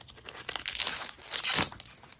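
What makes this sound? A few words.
booster pack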